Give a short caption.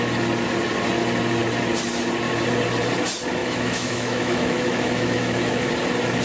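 A BAOSUO YD-PL600S toilet roll rewinder line running: a steady machine hum with several tones.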